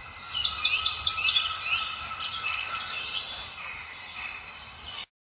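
Small songbirds chirping and singing in high, quick notes, with a fast run of repeated chirps about half a second in; the sound starts abruptly and cuts off suddenly near the end.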